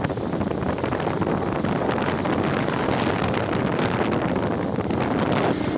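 Jet boat running at speed: a steady, loud rush of wind over the microphone at the bow, mixed with the boat's engine and the water rushing past the hull.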